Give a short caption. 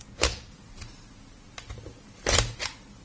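Plastic pry tool clicking and scraping against a cardboard box as it slits the box's seal.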